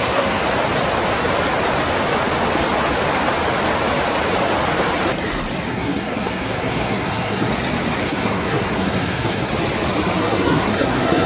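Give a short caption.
Steady rush of water from a small waterfall pouring into its plunge pool and the stream below.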